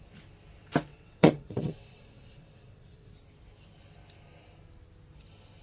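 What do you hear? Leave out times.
Black Benchmade Griptilian folding knife being worked open and shut by hand.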